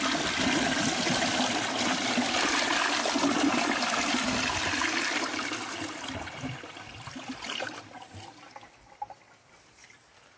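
A 1997 Crane Galaxy Elite toilet flushing, clearing dirty water from the bowl. A loud rush of water for about six seconds fades over the next few seconds to a faint trickle, then cuts off suddenly.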